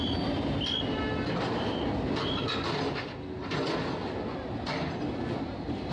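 Backhoe loader's diesel engine running while its bucket tears down a corrugated metal roof sheet: metal squealing and scraping, with several sharp crashes as the sheeting comes down.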